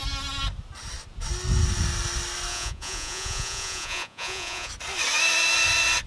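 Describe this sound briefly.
Small electric motors of a 1/14-scale RC excavator whining in repeated short starts and stops, the pitch shifting as the boom, arm and bucket are worked.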